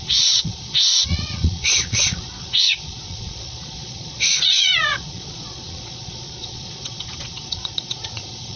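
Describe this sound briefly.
Black drongo mimicking a cat's meow: several downward-sliding, meow-like calls mixed with short harsh screeches.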